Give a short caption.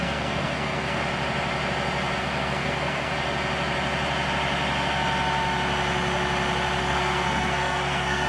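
Diesel engine of a Mercedes-Benz fire engine idling steadily.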